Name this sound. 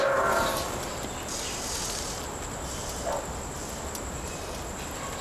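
cookware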